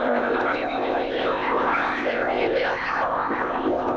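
Several people talking at once: overlapping conversation.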